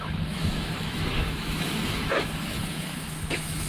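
A small 12-volt spray pump hums steadily while water hisses from the spray line. Two short knocks sound about two and a half and three and a half seconds in.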